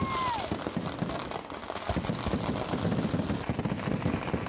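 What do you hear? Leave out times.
Kerala temple-festival fireworks (vedikkettu) going off in a continuous barrage of rapid bangs and crackling.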